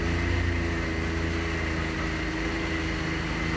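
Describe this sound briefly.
The 2018 Can-Am X3 Turbo R side-by-side's turbocharged three-cylinder engine running as it drives along the trail. Its pitch rises and falls several times with the throttle, under a steady high whine.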